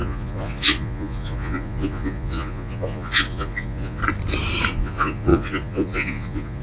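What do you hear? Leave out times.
Close-up eating sounds of a person chewing a mouthful of saucy, cheesy spaghetti with meatballs: wet mouth clicks and smacks throughout.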